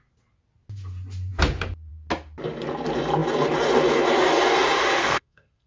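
Breville one-cup hot water dispenser running: a couple of clicks over a low hum, then hot water gushing steadily into a ceramic mug for about three seconds, stopping abruptly.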